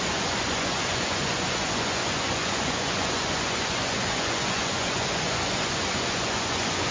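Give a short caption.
Steady rushing of falling water from a waterfall and cascading mountain stream, a dense even hiss.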